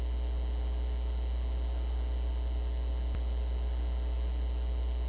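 Steady low electrical mains hum in the recording's audio input, with fainter higher overtones above it; one faint click a little past halfway.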